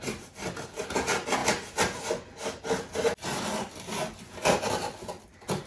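Cardboard box being cut through, a run of irregular rasping, sawing strokes.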